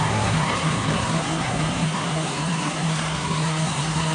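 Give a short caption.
Heavy truck engine running steadily, the water tanker working along the verge, with a rushing noise swelling and fading several times.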